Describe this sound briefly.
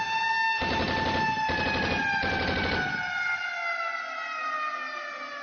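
Air-raid-style siren wailing, its pitch slowly falling as it winds down.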